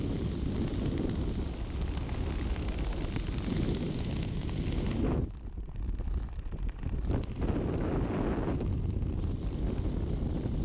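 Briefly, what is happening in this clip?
Loud, steady wind buffeting a skydiver's camera microphone as air rushes past.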